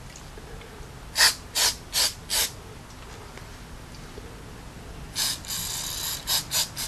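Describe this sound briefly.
Aerosol can of 3M Super 77 spray adhesive in use, gluing a blower-motor gasket.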